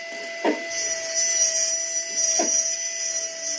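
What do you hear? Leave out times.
Table saw blade on a combination woodworking machine running with a steady whine, ripping long hardwood strips in repeated passes.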